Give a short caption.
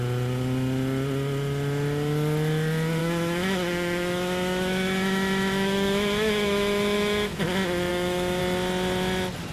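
Single-seater race car engine at racing speed.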